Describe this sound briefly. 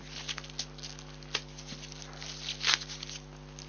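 Handling noise from a new black boot stuffed with tissue paper.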